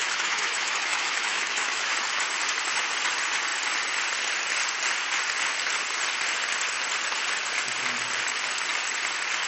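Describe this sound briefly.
Audience applauding steadily and at length, a dense even clatter of many hands.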